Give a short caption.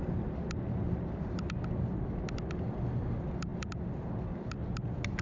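Steady low rumble of riding a bicycle, heard through a chest-mounted camera, with wind on the microphone.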